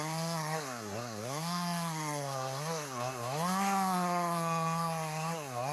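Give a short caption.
Small two-stroke chainsaw cutting down into a rotten stump.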